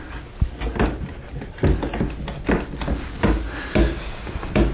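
Irregular wooden knocks and taps, about nine short ones spread over several seconds, from a temporary wooden support under the benchwork frame being adjusted while the frame is brought level.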